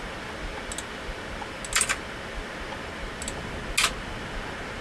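Sparse clicks from a computer mouse and keyboard. A few faint clicks, a louder cluster of two or three about two seconds in, and one sharp click about four seconds in.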